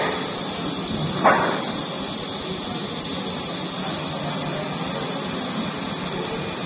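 Steady high hiss with a low background murmur under it, and a short sharp sound about one and a half seconds in.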